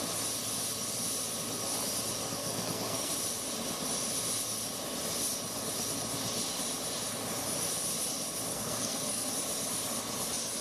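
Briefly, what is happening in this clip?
Turbine helicopter running on the ground: steady engine and rotor noise with a thin, high-pitched turbine whine held throughout.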